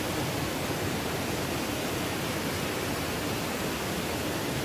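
Spring water gushing out from behind rocks and tumbling down small cascades: a steady, unbroken rush of falling water.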